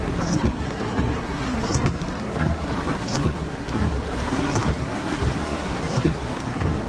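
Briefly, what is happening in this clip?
Heavy rain from a summer thunderstorm pouring down while wind tosses the trees.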